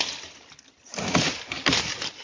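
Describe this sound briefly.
Tall grass and reeds rustling and scraping against a small wooden boat and a fishing rod in several bursts.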